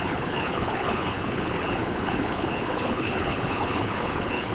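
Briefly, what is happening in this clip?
Shallow stream water running and trickling over rocks, a steady wash of sound with a steady high tone over it.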